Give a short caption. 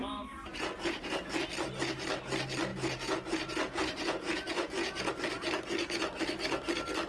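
Wooden katsuobushi shaving box (kezuriki) in use.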